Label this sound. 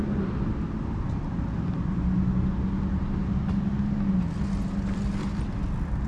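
car engine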